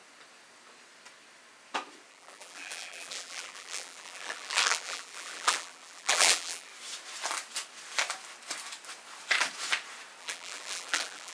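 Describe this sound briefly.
Packing paper rustling and a cardboard shipping box being handled while a shovel kit is unpacked, full of irregular crinkles, clicks and knocks.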